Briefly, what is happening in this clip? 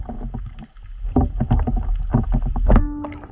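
Underwater sound of a diver moving: water washing over the camera housing, with scattered clicks and low rumbles.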